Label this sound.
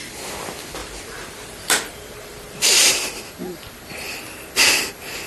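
laughter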